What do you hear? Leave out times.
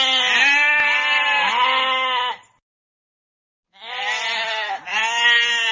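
Goat bleating.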